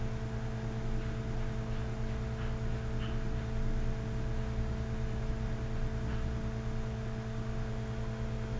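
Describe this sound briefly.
A steady low electrical hum with several overtones, with a few faint clicks over it.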